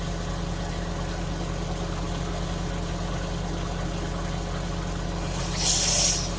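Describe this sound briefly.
Playback of a muffled covert phone recording.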